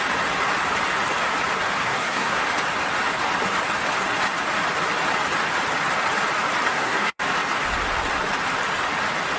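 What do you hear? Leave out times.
Steady rain falling, an even hiss of drops.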